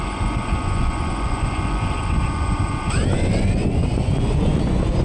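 DJI Phantom quadcopter's electric motors and propellers whining steadily at low throttle. About three seconds in they spool up with a rising whine as the drone lifts off, over a rush of propeller wash.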